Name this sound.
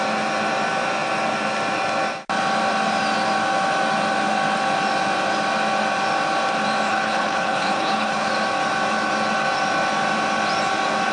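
machine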